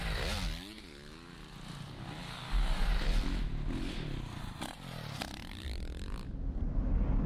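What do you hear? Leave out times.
Motocross bike engines revving and passing, the pitch rising and falling again and again with the throttle.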